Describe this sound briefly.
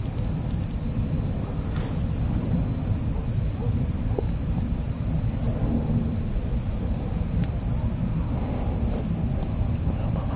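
Steady chorus of night insects, one continuous high-pitched buzz without a break, over a low rumble of background noise.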